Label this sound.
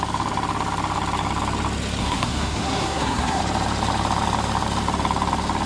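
truck engine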